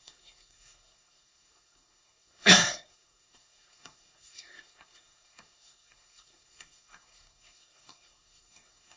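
One short, loud cough about three seconds in, set against faint scratching and light ticks of a pen writing on a tablet.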